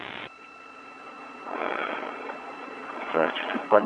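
Spacewalk radio communications channel: band-limited hiss with a few steady hum tones, which changes about half a second in, a soft rush of noise around the middle, and faint broken speech near the end.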